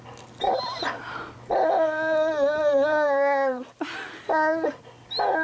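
Boxer-Labrador mix dog moaning in long, wavering, drawn-out whines: a short sound, then a moan of about two seconds that sinks in pitch at its end, a brief one, and another long moan starting near the end. This is the contented 'talking' he does over his prized log.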